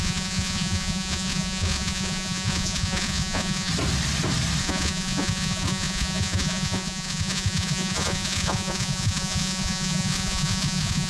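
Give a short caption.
Diced meat sizzling as it fries in a nonstick frying pan, stirred with long wooden cooking chopsticks that click and scrape against the pan now and then. A steady low hum runs underneath.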